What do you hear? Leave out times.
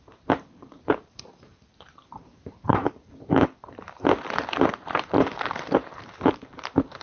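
A person chewing crunchy cake close to the microphone.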